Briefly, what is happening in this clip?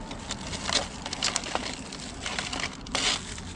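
A steady low rumble with faint clicks.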